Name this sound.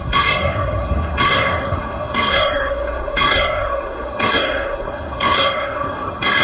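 crossing bell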